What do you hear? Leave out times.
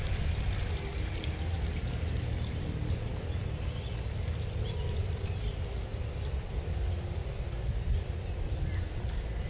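Insects chirring steadily in a high, rapidly pulsing tone, over a steady low rumble.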